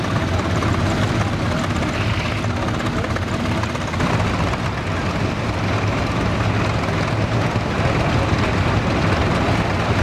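Vintage crawler tractor engines running as the tractors drive slowly, a steady low engine note that grows a little louder about halfway through.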